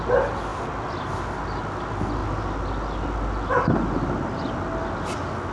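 A dog barking: a short bark about half a second in and a louder one near four seconds in, over a steady background hiss.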